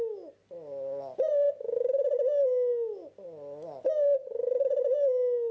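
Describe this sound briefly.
White albino puter (Barbary/ringneck dove) cooing persistently.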